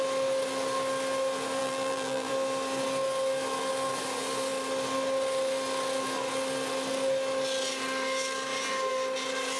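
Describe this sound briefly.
Stick blender running steadily with a constant motor whine, its head immersed in thick cream soap batter to mix it toward trace.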